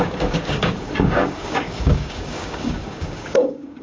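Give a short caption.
Goats and a person moving about in a wooden shed: irregular knocks, bumps and rustling as hooves and bodies shift on the straw-covered floor and against the board walls.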